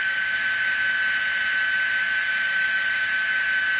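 Sound decoder of an Intermountain N scale SD40-2 playing its diesel engine sound at idle through the model's small speaker: a steady high whine over a hiss.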